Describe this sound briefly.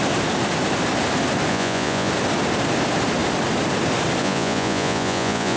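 Floodwater of a creek in flash flood rushing and churning through rapids and standing waves: a loud, steady roar of water.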